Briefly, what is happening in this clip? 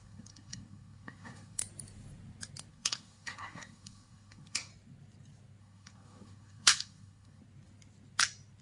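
Small screwdriver and fingers working on the plastic chassis of a Tomy Plarail toy train motor unit as it is screwed back together: scattered faint clicks and light plastic scrapes.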